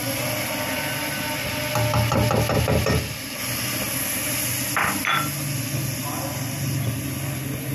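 A spoon clinking against a glass bowl and a nonstick pot as butter is scraped off into the pot and stirred: a quick run of about eight taps around two seconds in, then two more about five seconds in, over a steady low hum.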